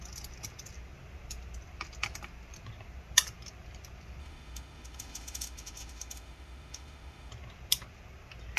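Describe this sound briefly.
Light, scattered clicks and ticks of a precision Torx T5 screwdriver and tiny screws being worked out of a MacBook Air's aluminium trackpad bracket.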